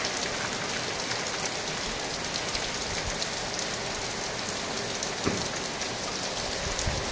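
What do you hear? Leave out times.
Heavy rain falling steadily on a pomegranate tree's leaves and the ground, a dense even hiss of drops.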